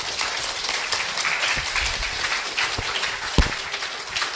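Audience applauding, with one thump about three and a half seconds in; the clapping thins out near the end.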